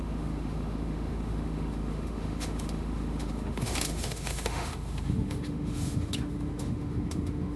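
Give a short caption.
Chewing and biting into a soft taco close to the microphone, with small wet clicks, over the steady hum of a car.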